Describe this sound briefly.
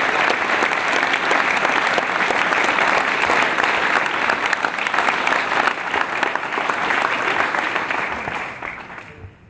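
Audience applauding.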